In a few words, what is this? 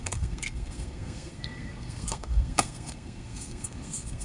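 trading cards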